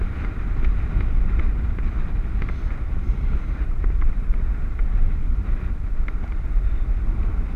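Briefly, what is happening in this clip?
Wind buffeting the microphone of a helmet-mounted camera on a moving road bike: a steady low rumble with a continuous hiss above it.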